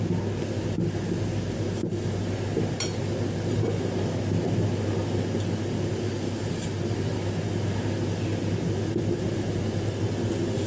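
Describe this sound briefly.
Cleaver chopping chayote: irregular knocks of the blade, over a steady low hum.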